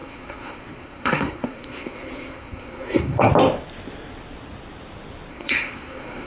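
Metal spoons clinking and knocking against porcelain soup bowls while eating: a few scattered clinks, the loudest pair about three and a half seconds in.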